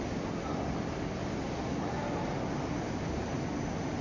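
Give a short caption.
Steady machinery noise from a running potato chip production line.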